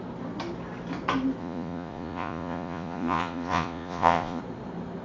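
Scattered, irregular small clicks and light taps, about a dozen over a few seconds, over a faint steady low hum.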